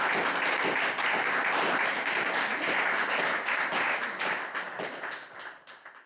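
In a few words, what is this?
applause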